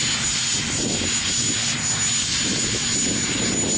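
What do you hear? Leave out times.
Westland Whirlwind HAR.10 helicopter running on the ground.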